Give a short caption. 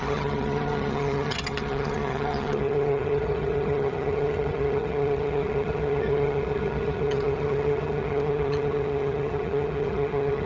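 John Deere 8270R tractor engine running steadily under load, heard from inside the cab. After a cut, the tractor runs on behind the hitch, with a few sharp metal clinks as the chisel plough is coupled to the three-point linkage.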